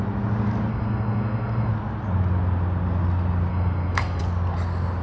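Playground zip wire trolley running along its steel cable: a steady low hum that drops a little in pitch about one and a half seconds in, with a sharp knock about three and a half seconds in as the ride reaches the far end.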